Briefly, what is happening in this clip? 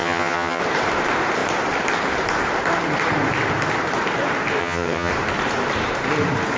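Audience applauding steadily after a chamber performance.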